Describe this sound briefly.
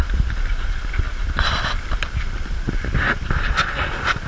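Pickup truck driving slowly on a rough gravel dirt road, heard from outside the cab: a steady low rumble with scattered clicks and knocks of tyres rolling over stones.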